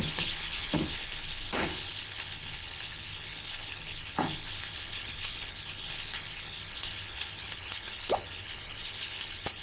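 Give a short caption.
Onions, garlic and curry leaves sizzling in hot oil in a non-stick kadai while a slotted spatula scrapes and taps against the pan as they are stirred.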